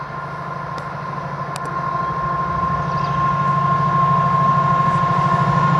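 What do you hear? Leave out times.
Freightliner Class 70 diesel locomotive 70006 approaching at the head of a freight train: the deep drone of its GE PowerHaul V16 engine with a steady high whine over it, growing steadily louder as it nears.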